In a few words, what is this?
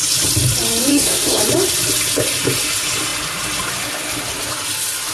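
water tap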